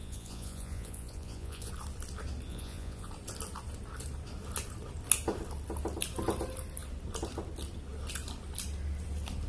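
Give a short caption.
Close-up eating sounds: biting into a chili chicken leg and chewing.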